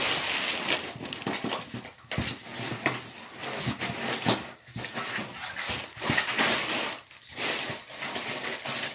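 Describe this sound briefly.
Packaging being handled while unboxing a body vibration platform: plastic wrap and cardboard rustling and crinkling continuously, with small knocks.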